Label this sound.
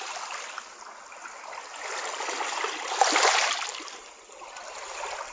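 sea waves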